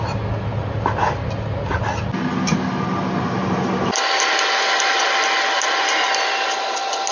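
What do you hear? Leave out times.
Kitchen knife cutting liver into cubes on a bamboo cutting board: irregular sharp taps of the blade on the wood.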